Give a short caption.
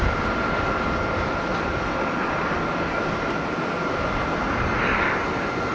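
Twin jet engines of a Boeing 777 airliner at takeoff thrust: a loud, steady roar through the takeoff roll and liftoff that slowly fades as the jet climbs away, with a few whining tones coming and going in it.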